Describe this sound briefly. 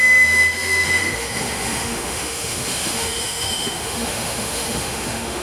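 Passenger train coaches rolling past on the rails with a steady rumble of wheels over track. Over it comes high wheel squeal on the curve.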